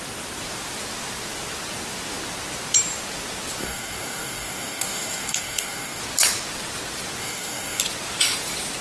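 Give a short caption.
Irregular small metallic clicks and ticks from an Extrema Ratio BD4 Lucky folding knife being handled and worked at its pivot, about ten in all.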